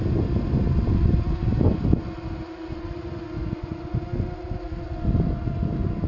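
Small quadcopter's four brushless motors (Multistar Elite 2204 2300Kv) and propellers humming steadily as it rises off the ground into a hover. Wind gusts hit the microphone during the first two seconds and again briefly later on.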